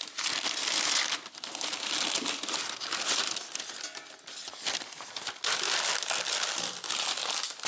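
Brown packing paper crinkling and rustling in repeated bursts as it is pulled from a shipping box, the loudest burst about a second in.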